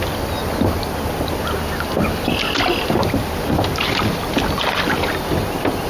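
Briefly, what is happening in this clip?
Boat being rowed: oars dipping and pulling through the water.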